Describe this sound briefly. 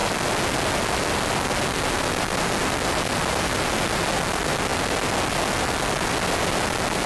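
Loud, steady wind rush buffeting the microphone of a motorcycle-mounted camera at motorway speed, drowning out the engine.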